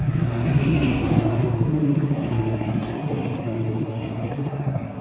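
Road traffic: a motor vehicle's engine and tyres passing close on the street alongside, loudest about a second in and slowly fading.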